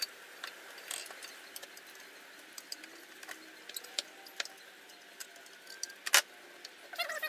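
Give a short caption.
Light metallic clinks and taps of a hand tool working at the motor pulley and mount.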